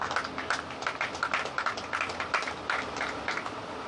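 Scattered hand claps from a few people in a small congregation, irregular and dying away near the end.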